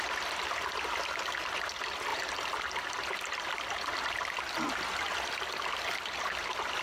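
Steady trickling of running water, like a small stream, with small clicks and handling noises over it.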